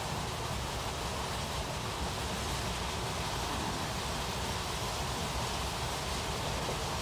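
Steady rushing noise of an ICF passenger coach running on the track, wheel and wind noise blended into an even roar with no distinct rail-joint clicks.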